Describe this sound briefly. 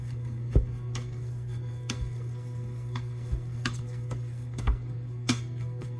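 Meat masher breaking up ground beef in a stainless steel Instant Pot insert: irregular scraping, clicks and knocks against the pot, with a light sizzle of the meat browning on the sauté heat. A steady low hum runs underneath.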